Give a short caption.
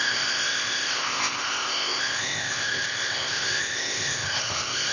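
Powered lawn edger's spinning blade running steadily: a whine of several tones over a hiss, its pitch wavering slightly.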